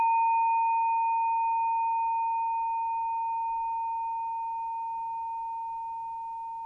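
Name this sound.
bell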